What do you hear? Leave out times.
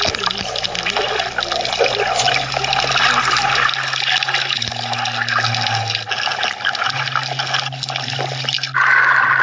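Muffled water noise from a camera held underwater.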